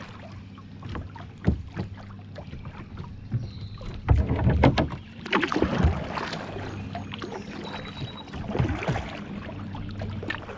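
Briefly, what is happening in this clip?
Kayak paddle strokes dipping and splashing in the water, with water rushing along the hull, in irregular bursts.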